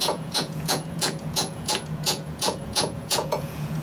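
Light, quick hammer taps, roughly three a second and slightly uneven, driving a Ford Model A's pressed-fiber camshaft timing gear onto the camshaft through a makeshift driver to seat it in mesh with the crankshaft gear. The tapping stops shortly before the end.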